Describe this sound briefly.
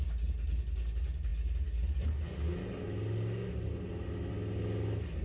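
Small-block V8 (ZZ4 350) of an '85 Chevy C10 with long-tube headers and Spintech mufflers, heard from inside the cab.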